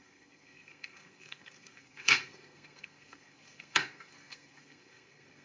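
Small plastic gauge-needle caps being pressed and clipped onto the needles of a car instrument cluster: two sharp plastic clicks about a second and a half apart, with a few faint ticks around them.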